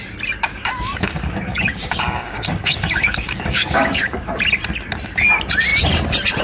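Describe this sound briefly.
Budgerigars chattering and warbling: a dense, continuous stream of quick chirps and short squawks.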